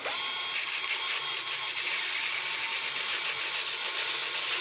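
Cordless drill with a sanding disc buffing the face of a brake rotor, roughening the surface to take new pads. It starts with a rising whine as the motor spins up, then runs as a steady whirr and scratchy hiss of abrasive on metal.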